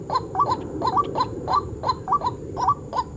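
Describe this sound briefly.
White-breasted waterhen calling.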